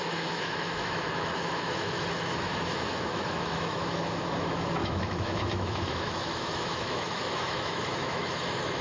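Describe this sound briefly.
Diesel engine of a Cat 6015B hydraulic mining excavator running steadily at working speed, a loud, even drone with no pauses.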